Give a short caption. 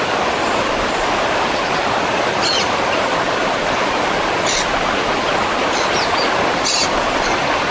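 Steady rush of a waterfall.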